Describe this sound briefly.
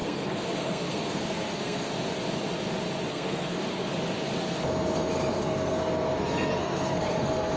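Window patching machine for printed paper running at speed: a steady, rapid mechanical clatter with a constant tone running through it.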